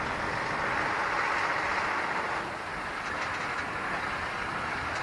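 Bell 204B helicopter's turboshaft engine and main rotor winding down after shutdown: a steady rushing hiss that eases a little about two and a half seconds in.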